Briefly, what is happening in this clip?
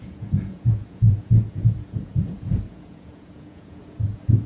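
Muffled footsteps thudding through the floor as someone walks away from the room.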